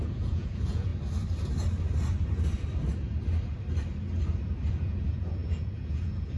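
Loaded coal hopper cars of a freight train rolling past on the rails: a steady low rumble with faint wheel clicks.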